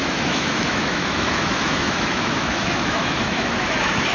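Steady rushing noise of ocean surf breaking on the beach.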